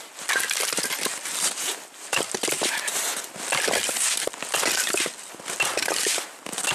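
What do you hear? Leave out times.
Axe splitting firewood on a chopping block.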